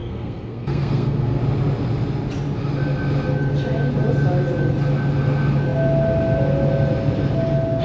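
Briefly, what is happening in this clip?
Sydney Metro Alstom Metropolis driverless train pulling into the platform and braking: its motor whine glides steadily down in pitch as it slows.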